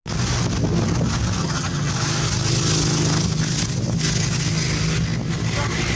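A steady low engine drone with outdoor background noise. The sound cuts out completely for a moment at the very start.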